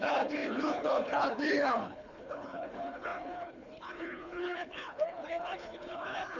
Athens. Protesters in front of the parliament. 05.05.2010 - PAME
5 May, 13:25